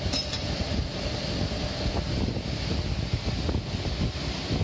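Steady low rumble of machine-shop machinery around a lathe, with one sharp click about half a second in.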